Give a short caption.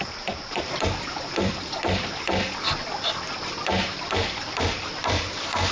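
Hammer driving a nail into a round wooden pole joint.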